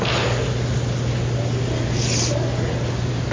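Spatula scraping and tapping in a stainless steel bowl as batter is folded: a click and a couple of brief scrapes over a steady low hum.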